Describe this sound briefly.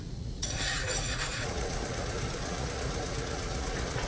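A hand file scraped in about five quick strokes across the 1070 steel sword blade just after the quench, testing whether the hardened steel resists the file.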